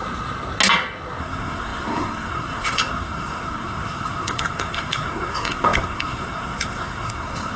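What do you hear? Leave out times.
Metal clicks and clinks of needle-nose pliers working the master link clip of a steel roller chain on its sprocket.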